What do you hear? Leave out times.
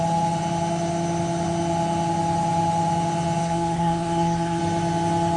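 Beko washing machine in its final spin, the drum spinning at high speed: a steady motor whine with several held tones over a low hum.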